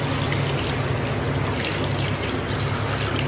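Water poured in a steady stream from a steel pot into a metal kadhai, onto raw chicken pieces, to boil them. A steady low hum runs underneath.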